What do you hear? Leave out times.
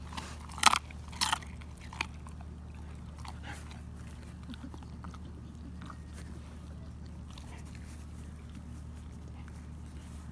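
German Shepherd dog crunching through raw chicken bones.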